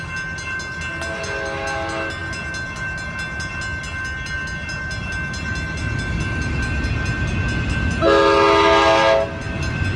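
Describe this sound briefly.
Bilevel commuter train cars rumbling past and fading away.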